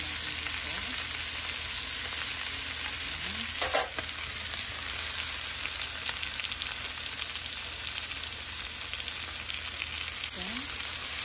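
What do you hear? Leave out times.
Chicken leg quarters frying in butter in a nonstick pan: a steady, even sizzle.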